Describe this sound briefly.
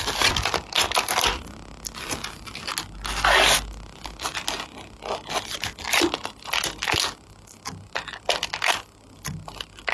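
Thin clear plastic tray crinkling and clicking as it is handled and pieces are pressed out of its cups, in irregular sharp crackles.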